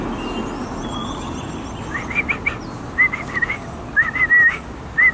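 A person whistling four quick groups of three or four short rising-and-falling notes, starting about one and a half seconds in and about a second apart, imitating a bird call to coax a white-throated kingfisher into calling.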